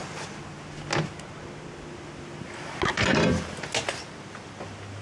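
Handling knocks and a short scraping rattle, loudest in a cluster about two and a half seconds in, from a handheld field meter and camera being moved about. Near the end a faint steady low hum starts up, the kind of low house hum the uploader is recording.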